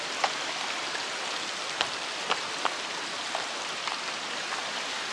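Rushing water: a steady hiss with a few sharp splashing clicks, cutting off suddenly near the end.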